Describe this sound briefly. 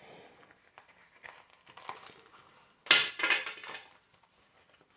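Handling noise from unpacking: a soft drawstring pouch rustling and crinkling as it is opened and emptied.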